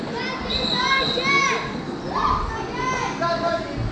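Children's voices calling out and talking over one another, high-pitched, in a large gym.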